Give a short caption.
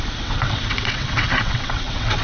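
Terry towel rubbing over a wet standard poodle puppy's curly coat, a soft scrubbing with scattered small clicks, over a steady low rumble.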